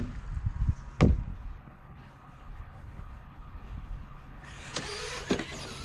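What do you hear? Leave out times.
Small electric RC car running on grass.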